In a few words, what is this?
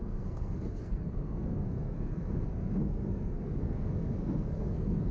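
car interior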